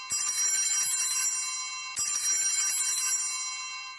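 Altar bells (Sanctus bells) rung at the elevation of the consecrated host: a cluster of small high bells rings out and fades, struck again about a third of a second in and once more just after two seconds.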